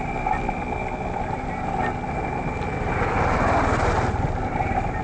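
Wind buffeting an action camera's microphone on a moving bicycle: a steady low rumble, with a louder swell of hiss about three to four seconds in.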